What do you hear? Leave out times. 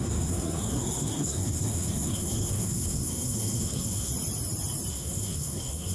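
JR West N700A Shinkansen train rolling into the platform and slowing down: a steady rumble of wheels on rail with a high whine over it, both fading gradually as the train loses speed.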